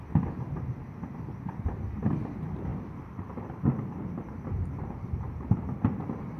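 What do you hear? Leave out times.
Many fireworks going off without a break: a dense run of overlapping booms and sharp pops, one on top of another.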